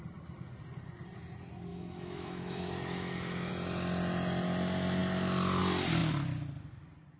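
Yamaha Sniper 150 underbone motorcycle's single-cylinder four-stroke engine approaching at steady throttle, growing louder, then passing close by with a drop in pitch about six seconds in and fading away.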